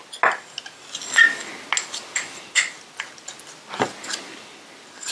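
A small metal knife scraping and tapping against a little glass jar as wood putty is mixed inside it, with irregular light clicks and clinks of glass and brief scrapes.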